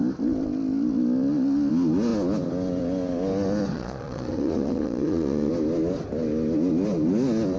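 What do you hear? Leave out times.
KTM 300 EXC TPI two-stroke single-cylinder enduro engine revving up and down over and over with quick throttle changes.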